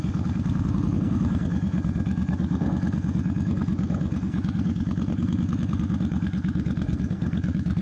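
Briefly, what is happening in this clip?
2011 Yamaha Stryker's V-twin engine running loud through a Vance & Hines Twin Slash exhaust.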